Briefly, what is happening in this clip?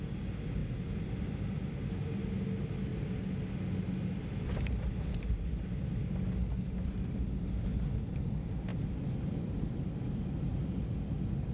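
Cabin sound of a Boeing 737-800 landing: a steady roar of the CFM56 jet engines and airflow.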